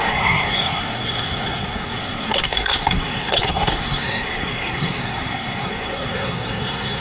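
A few sharp clicks and knocks in quick succession about two and a half seconds in, over woodland birdsong, with a fast repeated bird call near the end.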